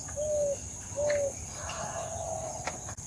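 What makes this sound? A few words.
bird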